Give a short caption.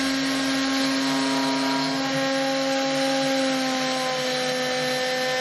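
Homemade CNC router running a 3D finishing pass in pine with a very small bit.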